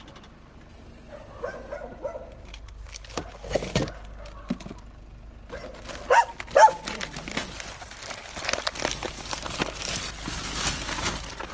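A dog barking a few times, the two sharpest barks about halfway through, followed by dense rustling and knocking handling noise.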